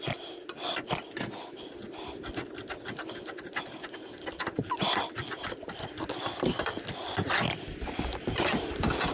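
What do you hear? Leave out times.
Hand-held aviation snips cutting metal valley flashing.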